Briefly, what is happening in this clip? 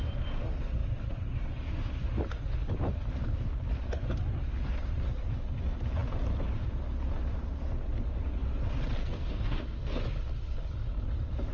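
Wind buffeting the microphone in a steady low rumble, with scattered short clicks and knocks, as from a camera riding along on a mountain bike over rough trail.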